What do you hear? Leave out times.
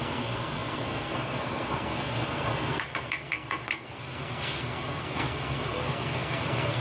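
Restaurant kitchen at work: a steady low hum of burner and extractor under clinks of metal utensils and dishes.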